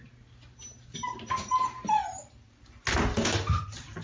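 Puppy whimpering: a thin, high whine held steady for about a second, then falling away. Near the end comes a short, loud rush of noise.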